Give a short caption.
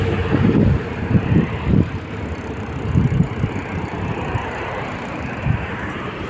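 Wind buffeting a handheld phone microphone while riding a bicycle along a paved cycle path, with knocks and rattles from the bike over the surface.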